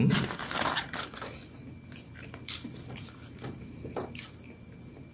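Food packaging crinkling and tearing, loudest in a short burst just after the start, followed by scattered light clicks and rustles.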